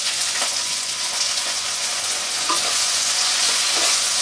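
Okra pieces sizzling in hot mustard oil in a nonstick kadai as poppy seed paste is stirred in, with a steady high sizzle and a few soft scrapes and knocks of the wooden spatula against the pan.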